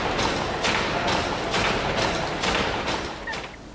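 Bancroft Mill's horizontal cross-compound steam mill engine running, with an even mechanical beat about twice a second, every other beat stronger. The beat fades out near the end.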